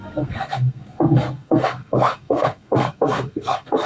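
Tailor's chalk scratching on fabric as a curve is sketched freehand: faint, short strokes, about three a second, starting about a second in.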